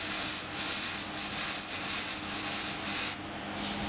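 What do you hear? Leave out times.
Arc welding on a steel mower deck: a steady crackling hiss that breaks off briefly a few times between welds, over a steady low hum.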